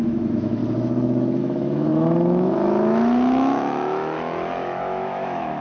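Lexus LS400's V8 with a newly finished exhaust, accelerating hard away from a burnout. The engine note climbs steadily in pitch for several seconds, then dips and grows fainter near the end.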